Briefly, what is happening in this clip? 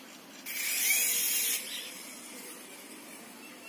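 Syma S107 toy coaxial RC helicopter's small electric rotor motors whining as they spin up, rising in pitch.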